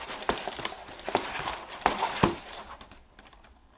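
Tissue paper rustling in a cardboard shoebox, with several light knocks of the box being handled, dying away after about three seconds.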